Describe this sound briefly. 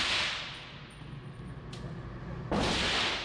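Handgun shots in an indoor range.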